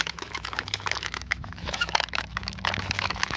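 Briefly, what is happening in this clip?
Clear plastic clamshell packaging being handled and pried open to free the flashlight: a dense, irregular run of small crackles and crinkles. Under it is a low rumble of handling noise from fingers close to the microphone.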